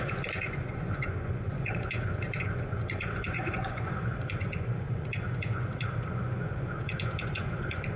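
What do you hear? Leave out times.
Car driving on a wet, narrow tarmac lane, heard from inside the cabin: a steady low drone of engine and tyres with irregular sharp ticks of water spray thrown up from the wet road.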